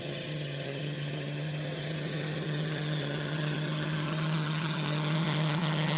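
Turbocharged John Deere farm tractor's diesel engine running hard at steady, high revs under full load while pulling a weight-transfer sled. The pitch holds nearly level and the sound grows gradually louder toward the end.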